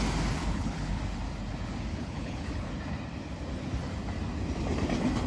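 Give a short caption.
Freight train of autorack cars rolling past at speed.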